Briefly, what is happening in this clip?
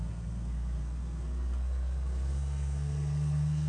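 1975 AM General DJ5-D postal Jeep's engine heard from inside the cab, pulling away and driving under load.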